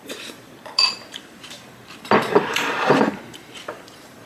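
A spoon clinks once against the cereal bowl about a second in. A little past two seconds comes about a second of loud crunching as a mouthful of Frosted Flakes is chewed.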